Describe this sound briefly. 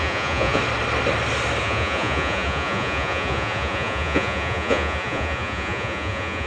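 KiHa 40-series diesel railcar passing at low speed: a steady low diesel drone and wheel rumble.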